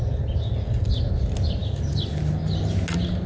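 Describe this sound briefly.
Large flathead screwdriver prying at the old axle seal in a Nissan 300ZX differential housing.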